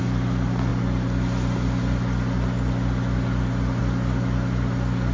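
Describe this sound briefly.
Steady electrical hum of running aquarium equipment.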